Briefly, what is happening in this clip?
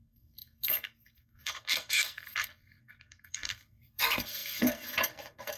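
Metal clinking, rattling and scraping as the parts of a chassis knockout punch are handled and fitted through a pilot hole in a sheet-metal enclosure. The sounds come as sharp clicks and several clattering bursts with quiet gaps between.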